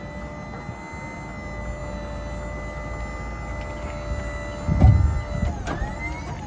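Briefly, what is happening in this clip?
Lorry-mounted crane lifting a narrowboat's diesel engine out of the boat: a steady mechanical hum with a few whining tones.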